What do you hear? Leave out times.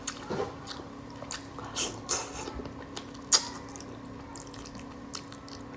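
Mouth sounds of eating braised plaice tail: irregular wet chewing and biting, with scattered short clicks as the fish and its fin are bitten off and chewed.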